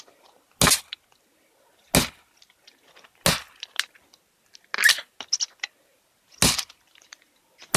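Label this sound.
axe chopping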